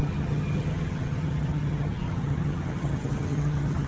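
Steady road traffic noise from cars passing on a busy multi-lane city avenue, an even low rumble with no single event standing out.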